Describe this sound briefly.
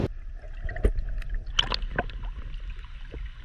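A person splashing into the sea.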